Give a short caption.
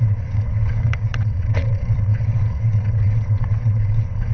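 Wind and road noise on a bicycle-mounted action camera's microphone while riding, a loud steady low rumble, with a few sharp ticks from the bike and road surface.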